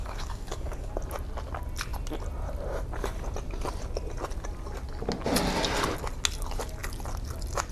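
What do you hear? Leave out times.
Close-miked eating by hand: wet chewing, biting and small mouth clicks as boiled pork hock, kangkong (water spinach) and rice are eaten.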